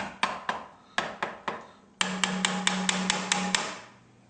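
Sharp knocks and taps from kitchen work, a few a second, then a quicker run of clicks over a steady hum lasting about a second and a half, then fading to a couple of faint ticks.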